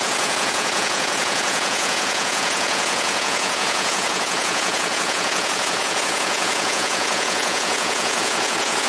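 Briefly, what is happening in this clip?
Fiber laser engraving the steel head of a sledgehammer: a steady, rapid crackling buzz as the pulsed beam sweeps across the metal.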